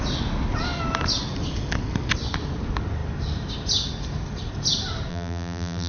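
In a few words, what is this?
cat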